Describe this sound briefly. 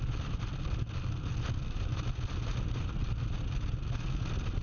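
Cruiser motorcycle running steadily at highway speed, its low engine note mixed with wind noise on the microphone.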